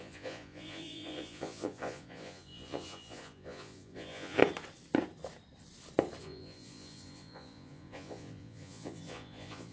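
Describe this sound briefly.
Hands kneading a soft mashed-potato and gram-flour dough in a bowl: irregular soft squishes with sharper taps and knocks against the bowl.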